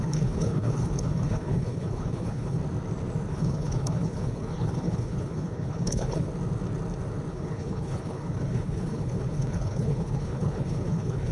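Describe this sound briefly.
Steady wind and road rumble on a bicycle-mounted camera while riding, with a few sharp clicks.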